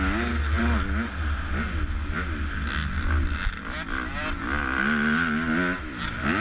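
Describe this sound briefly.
Onboard sound of a 250-class motocross bike's engine under race throttle, its pitch rising and falling over and over as the rider revs through the track's turns and jumps.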